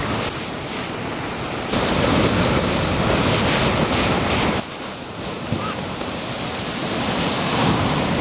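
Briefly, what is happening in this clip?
Ocean surf breaking and washing, with wind buffeting the microphone.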